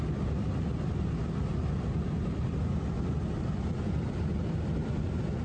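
A fast mountain river rushing: a loud, steady, unbroken noise, deepest in the low end.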